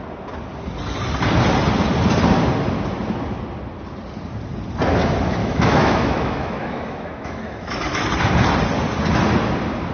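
Meniscus coaster car's wheels rolling along its curved steel rail track, a rumble that swells and fades several times as the car swings back and forth, some swells starting abruptly.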